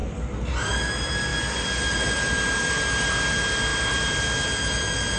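A steady, high-pitched whistle-like tone comes on about a second in and holds without change, over a faint low rumble.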